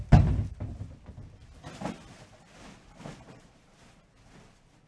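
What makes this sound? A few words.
impact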